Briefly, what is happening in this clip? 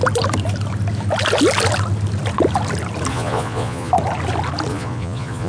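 Kayak paddle strokes in lake water: a few splashes and drips as the blade dips in and lifts out.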